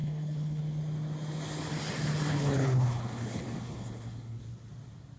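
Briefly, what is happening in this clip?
Beechcraft King Air 200's twin PT6A turboprop engines at takeoff power.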